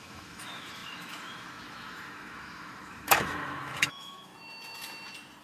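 Footsteps crunching on gravel, then a key working the lock of a metal door: a sharp loud clack about three seconds in and a second click just after, as the door is unlocked and opened.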